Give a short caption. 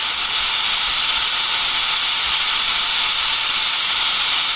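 Big Bradley Falls pouring over a rock face: a steady rushing hiss of falling water.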